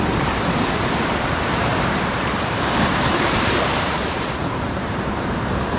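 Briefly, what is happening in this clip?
Sea surf washing onto a beach: a steady rush of waves.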